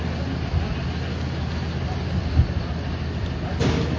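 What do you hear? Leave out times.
Steady low hum of an idling vehicle engine.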